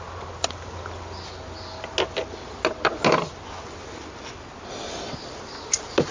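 A few sharp clicks and taps of a screwdriver and hard plastic parts: the RTK GPS receiver being unscrewed from a robotic mower's charging station. Most come in a quick cluster in the middle, with two more near the end.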